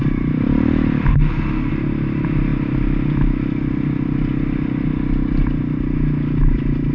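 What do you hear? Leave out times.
Gio X33 140 cc pit bike's single-cylinder four-stroke engine running under way, its pitch rising and falling a little. Sharp knocks and clatters over rough, stony ground break in.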